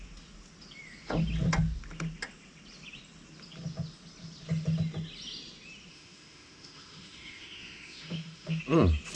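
Birds chirping and calling from the trees over quiet outdoor ambience, with a few brief clicks or knocks about one and a half seconds in and a low voice near the end.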